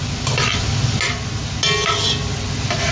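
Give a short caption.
Shredded carrots deep-frying in hot oil in a pot, sizzling steadily.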